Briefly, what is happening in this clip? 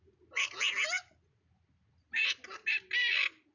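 Caged parrots, a blue-naped parrot and a racket-tailed parrot, calling in a duet: repeated bursts of loud, harsh squawks and screeches, some broken into short rising-and-falling whistled notes.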